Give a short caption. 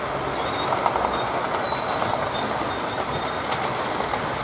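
Model railway train running along the track.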